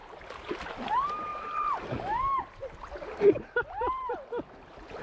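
A person's wordless high squeals, three drawn-out rising-and-falling cries, then a quick run of short laughing notes, over the wash of shallow moving water.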